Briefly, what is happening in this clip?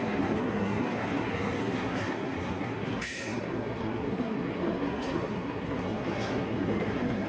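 Freight cars rolling past close by.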